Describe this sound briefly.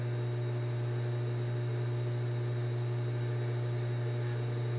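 Metal lathe running with a steady, constant hum while a chamber reamer cuts a .308 Winchester chamber in a steel rifle barrel.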